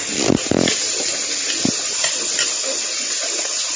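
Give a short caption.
Steady rush of flowing stream water.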